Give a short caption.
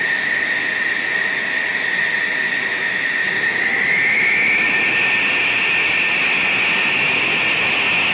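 F-16 fighter's jet engine running at idle: a steady high whine over a rushing hiss.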